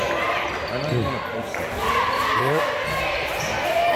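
Basketball bouncing on a hardwood gym floor during play, with voices and shouts echoing in the gymnasium.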